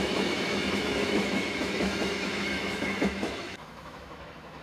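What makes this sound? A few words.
steam train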